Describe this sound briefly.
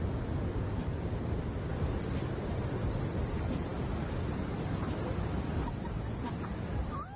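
Waterfall rushing with a steady, loud roar.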